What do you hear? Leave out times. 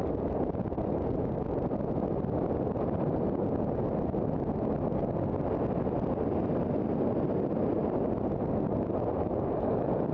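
Wind blowing across the camera's microphone, a steady, even rushing.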